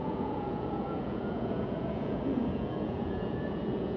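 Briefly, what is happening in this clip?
Inside a CSR Zhuzhou light-rail car pulling away from a station.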